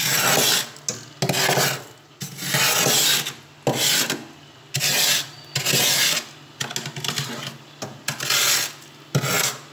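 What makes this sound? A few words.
frost scraping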